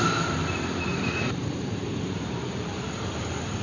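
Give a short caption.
Steady roadside traffic noise.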